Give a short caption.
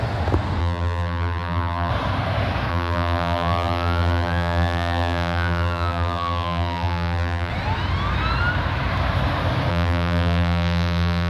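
Fire engine on an emergency run.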